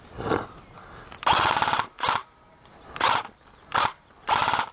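Airsoft replica rifle firing about five bursts of rapid shots, the first and longest about half a second long, then four shorter bursts.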